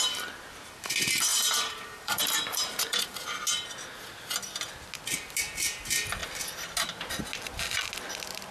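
Small metallic clicks, taps and scrapes as a copper propane tube is handled and pushed into position against a small engine's metal parts, with a longer rasping scrape about half a second in.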